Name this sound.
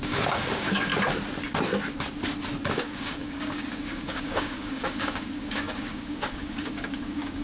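knocking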